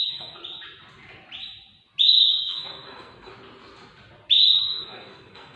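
Caged finch calling: three loud high-pitched calls about two seconds apart, each starting sharply and trailing off, with softer chirps between them.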